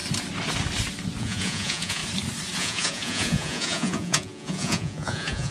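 Wood fire crackling inside a small steel hot-tent wood stove, with a sharp metal clank about four seconds in as the stove door is shut, then a short scrape of the latch.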